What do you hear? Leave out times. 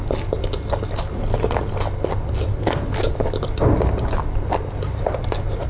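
Close-miked eating: wet chewing and biting into spicy chicken curry with rice, with a constant patter of mouth clicks and smacks and a few louder bites.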